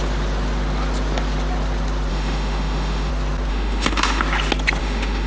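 Tennis ball hit with racquets on a clay court: a lull with only a steady low hum and faint crowd noise, then a serve struck about three and a half seconds in and returned less than a second later, with a few softer ball sounds in between.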